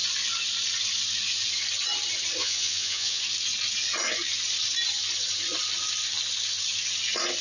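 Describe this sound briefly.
Carrots, green beans and cauliflower sizzling steadily in ghee in a pan over a medium gas flame.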